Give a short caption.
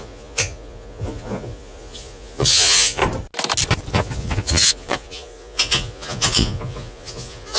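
Cordless power driver spinning the forcing screw of a wheel puller to draw a bogie wheel off a snowmobile suspension skid.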